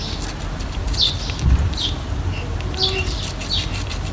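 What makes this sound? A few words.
bird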